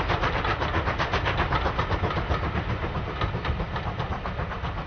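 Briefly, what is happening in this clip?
LMS Black 5 two-cylinder 4-6-0 steam locomotive working at speed: rapid, even exhaust beats that fade steadily as the train draws away.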